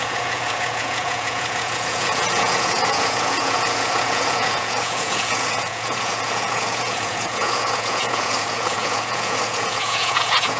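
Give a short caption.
Small benchtop belt sander running with a steady motor hum while a rusty steel ratchet is ground against the abrasive belt.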